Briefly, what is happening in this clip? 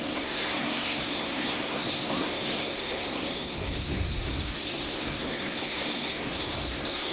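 Aircraft engines running on an airport ramp: a steady hissing whine with a thin high tone, over an uneven low rumble.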